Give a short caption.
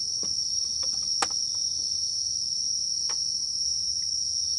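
Steady high-pitched chorus of crickets.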